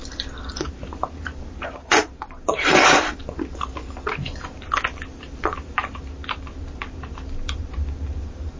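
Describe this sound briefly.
Close-miked eating sounds of raw sea cucumber intestines (gonowata) taken off a ceramic spoon: wet slurps, chewing and small mouth clicks.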